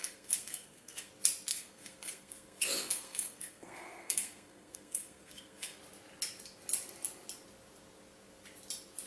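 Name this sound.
tube cutter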